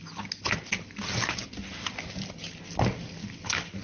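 Hands mixing and squeezing wet, sticky yeast dough in a wooden bowl: irregular squelches and slaps, with a couple of louder ones near the end.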